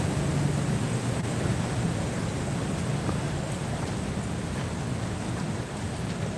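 Steady outdoor noise: an even hiss with no distinct events.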